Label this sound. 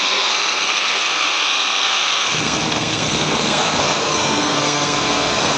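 angle grinder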